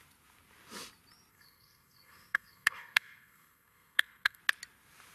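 Knife splitting and cutting small sticks of wood into kindling: seven sharp wooden knocks and cracks in two groups, three about halfway through and four near the end. A small bird chirps four quick notes just before the first group.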